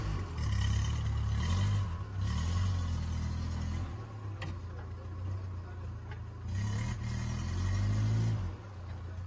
Sound effects > Vehicles
Outside POV from a FIAT 600 engine start. Recorded with: Sound Devices Mix-Pre 6-II, Sennheiser MKH 416.